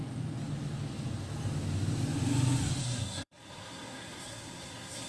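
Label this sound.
water pouring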